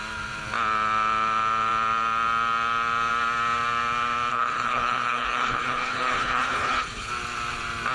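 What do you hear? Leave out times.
Ported half-breed two-stroke motorized-bike engine, no reed valve, buzzing hard under throttle, its pitch climbing slowly as the bike gathers speed. The throttle is chopped several times.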